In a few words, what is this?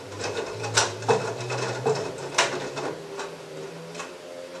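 washing machine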